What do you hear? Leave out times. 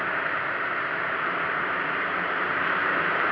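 Many motocross bike engines running together in the distance, blending into a steady, dense buzzing drone as the pack races around the track.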